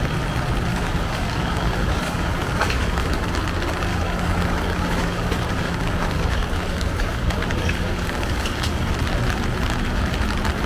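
Rainy city street ambience: a steady low rumble of traffic under a hiss of rain.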